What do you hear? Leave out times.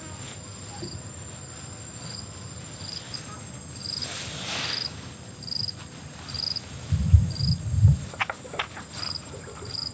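Insects chirping.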